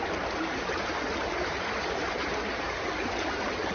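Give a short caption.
Shallow woodland stream rushing steadily over stones.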